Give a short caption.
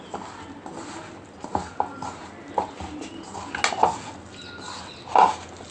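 Hands kneading raw prawns into a thick masala of spice powders, flour and paste in a plastic bowl: soft squishing with irregular knocks and taps against the bowl.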